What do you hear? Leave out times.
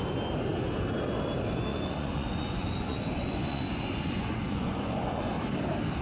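MiG-15 jet fighter flying overhead.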